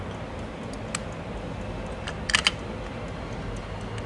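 A few sharp clicks and taps from handling a brass carriage alarm clock, one single click and then a louder quick cluster a little past halfway, over a faint steady hiss.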